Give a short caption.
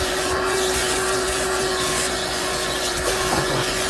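Vacuum cleaner running steadily, its nozzle sucking dirt from old car floor carpet. Its motor whine wavers slightly in pitch, with crackling now and then as debris goes up the hose.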